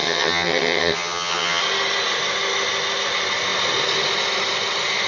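Radio-controlled scale model Liebherr 736 bulldozer running: a steady motor hum and whine, with a brief higher tone near the start and a change in the upper noise about a second in.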